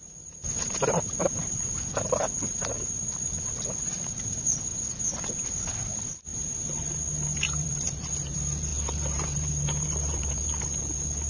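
Insects trilling in one steady, high-pitched tone that breaks off briefly about six seconds in, with a low hum joining in the second half.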